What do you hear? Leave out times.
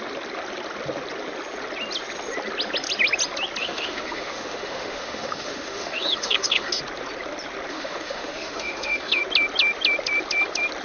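Stream running steadily, with small birds chirping over it.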